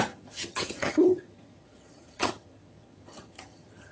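A deck of oracle cards shuffled in the hands: a quick run of short card snaps and slaps in the first second and a half, the loudest about a second in, one more about two and a half seconds in, then a few faint ticks.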